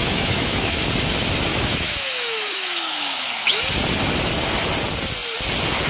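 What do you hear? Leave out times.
Bosch GWS 7-100 angle grinder running free on test after its armature and carbon brushes were serviced, its power restored.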